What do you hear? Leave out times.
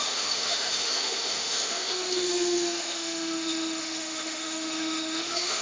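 Electric stand mixer with a rotating bowl running steadily at its top speed, setting five, its whisks turning in the ingredients.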